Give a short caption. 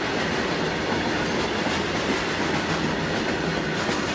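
Long rake of open-top freight wagons rolling past: a steady rumble of wagon wheels on the rails, with clickety-clack over the rail joints.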